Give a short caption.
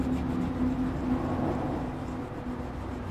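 A cloth rubbing back and forth over the top of an Intel 486 DX4 CPU, wiping off old thermal paste, in uneven strokes.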